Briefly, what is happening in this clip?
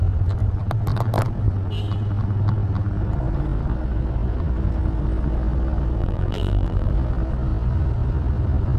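A motor vehicle running with a steady low rumble, with a few brief, sharp high-pitched sounds scattered over it.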